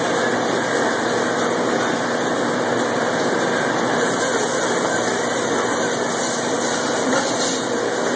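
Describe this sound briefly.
Steady background noise of a fish-processing plant's machinery and running water.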